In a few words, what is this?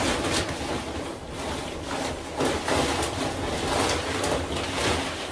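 plastic bag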